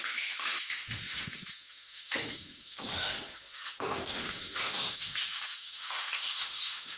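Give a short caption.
Boiled duck eggs sizzling in hot oil in a metal kadai, being fried well done, while a metal spatula turns them and scrapes the pan now and then.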